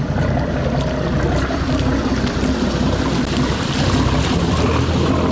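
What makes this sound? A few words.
boat engine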